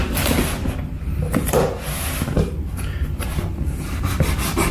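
Folding knife blade scraping and cutting along the taped seams of a cardboard box, with hands rubbing and shifting the cardboard. The scrapes and light knocks come at irregular moments.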